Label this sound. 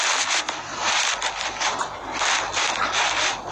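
microphone rubbing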